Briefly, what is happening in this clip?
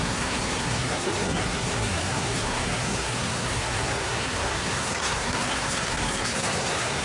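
Steady rain falling.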